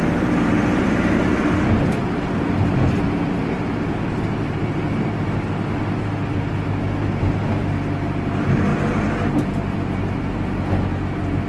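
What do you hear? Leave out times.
Noisy air-cooled Deutz F4L912 diesel of an Otokar M-2000 minibus running under way, heard from inside the cabin, its pitch rising and falling with the revs several times.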